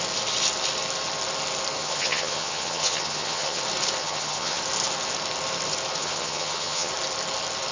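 Kitchen scissors snipping Vietnamese coriander (rau răm) leaves: several short, sharp snips about a second apart, over a steady low hiss.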